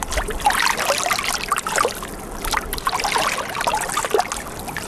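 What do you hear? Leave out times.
Small waves lapping and splashing irregularly at the water's edge.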